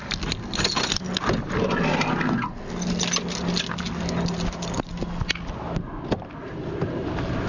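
Van doors being opened by hand: a run of latch and handle clicks, knocks and scraping as the sliding side door is pulled open on its track and the front door is opened, with keys jangling.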